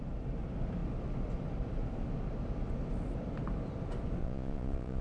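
Wind buffeting the microphone: a steady, uneven low rumble with a hiss over it.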